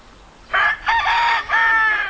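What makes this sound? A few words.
chicken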